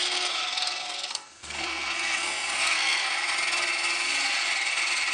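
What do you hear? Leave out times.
Bowl gouge cutting an epoxy resin bowl blank spinning on a Coronet Herald wood lathe: a harsh scraping hiss as the shavings come off. It goes in a run of cuts broken by short pauses where the tool lifts off.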